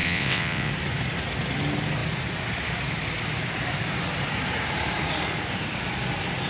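Busy street traffic: motorcycles, auto-rickshaws and cars passing, a steady low rumble of engines and tyres.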